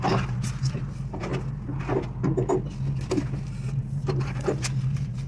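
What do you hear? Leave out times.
Scattered short knocks and clinks over a low steady engine hum.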